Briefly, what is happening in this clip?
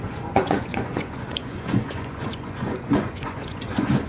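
Cat chewing and biting raw salmon, a run of short, irregular clicks and smacks of its mouth on the soft fish.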